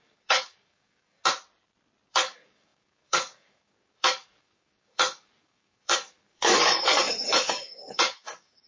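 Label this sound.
metronome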